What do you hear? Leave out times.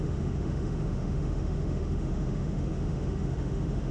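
Helicopter in steady flight heard from inside the cabin: a constant, unchanging drone of engine and rotor with several steady tones in it.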